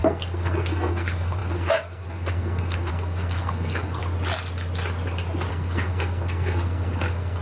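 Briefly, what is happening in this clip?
Close-miked chewing and biting of roasted pig (lechon), with many small crackles and mouth clicks and a few louder snaps, over a steady low hum.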